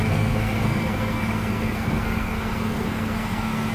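A steady low machine hum, even and unchanging throughout.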